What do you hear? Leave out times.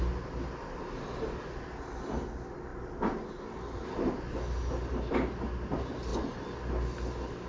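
Low steady rumble with scattered clicks and knocks from PVC pipe fittings being handled while solvent cement is brushed on and the joint pushed together.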